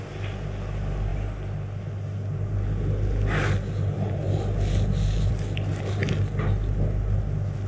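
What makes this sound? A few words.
hum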